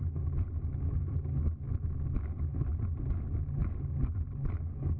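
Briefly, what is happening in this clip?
A motorboat running fast over choppy water: the steady low drone of its motor under rushing water, with frequent irregular knocks as the hull meets the chop.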